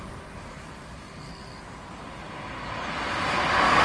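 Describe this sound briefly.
Road traffic.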